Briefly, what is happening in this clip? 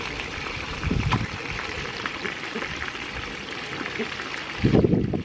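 Steady sizzling hiss of tilapia deep-frying in hot oil in a disco wok over a propane burner.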